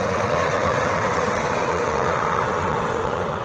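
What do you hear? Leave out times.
Calgary CTrain light-rail trains passing along the track.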